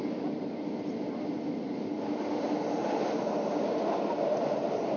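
Inside the passenger car of an Aigle–Sépey–Diablerets metre-gauge electric train running downhill: a steady rumble of wheels on rail with a low steady hum, getting a little louder about halfway through.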